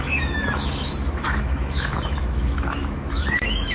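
Small birds chirping with short notes that rise and fall, over a low steady background hum, with a few sharp clicks or taps.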